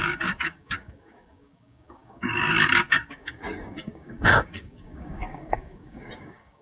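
Carbide-tipped scratch awl scraping a scribed line into the painted steel of an electrical enclosure, in two short scratchy strokes. About four and a half seconds in comes one sharp knock, the loudest sound, then a lighter tap.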